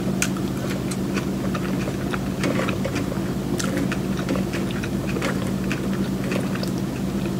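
Close-miked chewing with the mouth closed: soft, scattered wet clicks and crackles of fast food being eaten, over a steady low hum.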